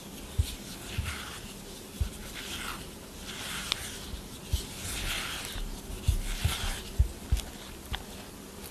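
Silicone spatula stirring almond flour into creamed butter and egg in a glass bowl: soft, repeated scraping strokes through the damp flour, with several short dull knocks.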